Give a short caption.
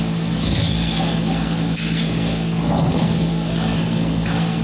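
Chopi blackbirds (pássaro-preto) giving short calls now and then, over a steady low hum and scattered light clicks and taps.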